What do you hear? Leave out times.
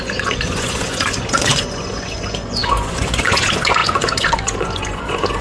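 A thin stream of tap water running into cupped wet hands while a European goldfinch bathes in them, splashing and flicking water with its wings: a continuous patter of drips and small splashes.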